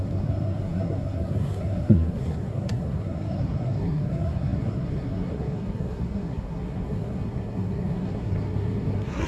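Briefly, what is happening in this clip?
A car running, a steady low rumble.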